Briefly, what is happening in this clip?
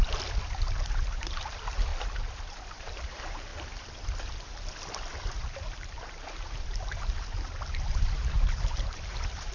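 Lakeside nature ambience: a steady rush of moving water.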